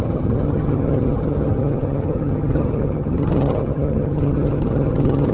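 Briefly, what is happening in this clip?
Small motorbike engine running continuously as the bike rides over a rough dirt trail.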